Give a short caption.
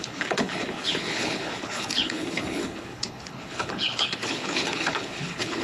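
Hands working a plastic quick-connect clip and rubber fuel hoses loose in a car's engine bay: scattered clicks and rattles with handling rustle.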